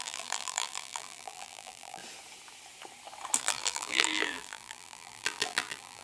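Ginger ale poured slowly from a small can into a glass of ice, fizzing with a steady hiss and many small crackles, with a few sharper clicks of the ice.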